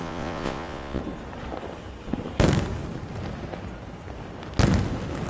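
Aerial firework shells bursting overhead. The last of one report dies away at the start, then two sharp bangs about two and a half and four and a half seconds in, each with a rolling echo, and faint crackling between them.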